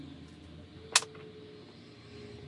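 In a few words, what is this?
screw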